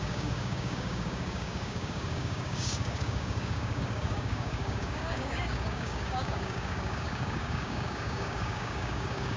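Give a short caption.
Street traffic ambience: car and bus engines running in slow traffic with a steady low hum, and indistinct chatter of passers-by.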